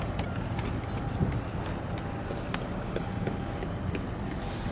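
Wind blowing across the microphone over a low, steady rumble, with a few scattered light clicks.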